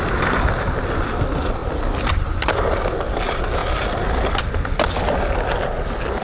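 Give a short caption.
Skateboard wheels rolling over rough pavement with a steady rumble, broken several times by sharp clacks of the board striking the ground.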